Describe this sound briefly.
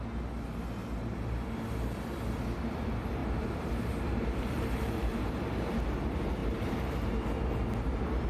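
Hankyu 1000 series electric train pulling out of the platform and running close past.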